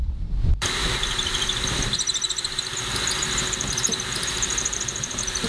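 Cordless drill starting up about half a second in and running steadily with a high whine as it bores out a cable hole in the eave soffit to make it slightly bigger.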